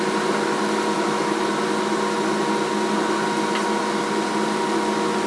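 Steady electrical hum, with several faint steady tones held over a light hiss, and one faint tick about three and a half seconds in.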